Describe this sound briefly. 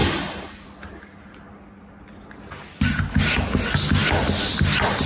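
Hands rubbing, squeezing and twisting inflated latex modelling balloons, giving long spells of dense rubbery squeaking and scraping.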